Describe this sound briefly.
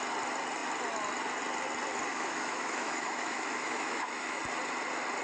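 Excavator's diesel engine running steadily close by: a loud, even machine noise with no change in pace.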